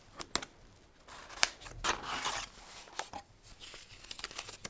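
A small folding knife slitting the seal sticker on a small cardboard product box, then the box being opened and its card and paper contents handled. Sharp clicks and scrapes come first, with a longer rustle about two seconds in.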